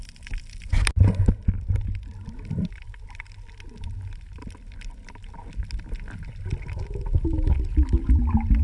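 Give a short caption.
Underwater sound picked up by a camera below the surface: a steady low rumble of water moving against the housing, with a dense crackle of small clicks throughout.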